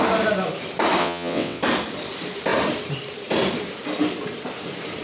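Butcher's knife strokes, sharp and repeated about once a second, as the blade slices a cow's hide away from the carcass.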